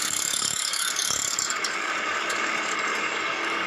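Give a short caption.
Reel grinder grinding the blades of a greens mower's cutting reel: the grinding wheel rasps steadily against the turning reel over the running machine.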